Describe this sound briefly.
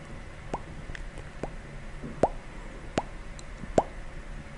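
Close-miked mouth sounds.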